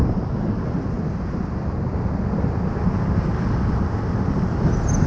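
Wind rushing over the microphone of a paraglider in flight: a steady, low rumbling buffet. A faint high tone sounds briefly about four and a half seconds in.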